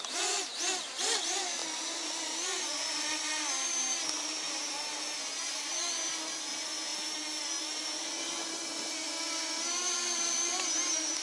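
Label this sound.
drone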